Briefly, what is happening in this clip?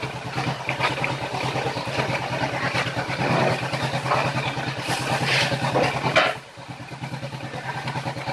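An engine idling steadily with an even low pulsing.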